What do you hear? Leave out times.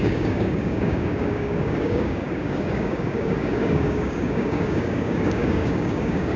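R142A subway train heard from inside the car while running between stations: steady wheel-and-rail noise.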